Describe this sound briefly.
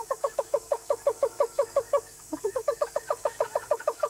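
Animal calls.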